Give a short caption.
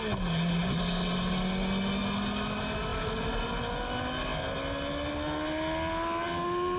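Formula Gloria's 1000 cc Yamaha engine at racing speed.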